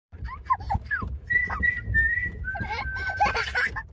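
A young child's high voice chattering and laughing, with a long held whistled note that steps down to a slightly lower note halfway through and runs on to the end.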